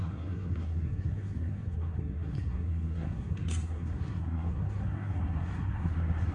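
A steady low droning rumble throughout, with a brief high-pitched sound about three and a half seconds in.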